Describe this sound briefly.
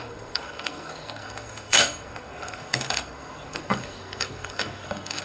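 Clicks and metallic clinks of a plastic blade guard and its clamp being fitted to a brush cutter's aluminium shaft, with a hand tool working the clamp bolt.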